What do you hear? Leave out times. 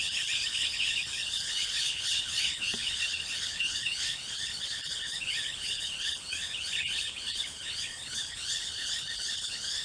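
Noisy miners mobbing with harsh alarm chatter, many birds calling rapid repeated notes at once.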